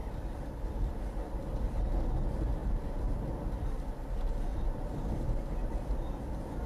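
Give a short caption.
Steady low rumble of a car's engine and road noise, heard inside the cabin.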